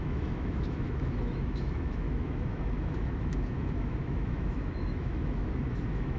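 Steady in-flight cabin noise of an Airbus A321-200 airliner: a loud, even low rumble with a faint steady hum above it.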